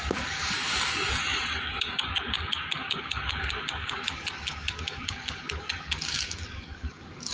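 A quick, very even run of sharp clicks, about five a second, starting about one and a half seconds in and lasting about four seconds.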